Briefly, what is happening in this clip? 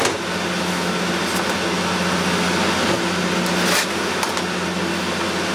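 Steady low electrical hum with a haze of hiss, broken by a few light clicks.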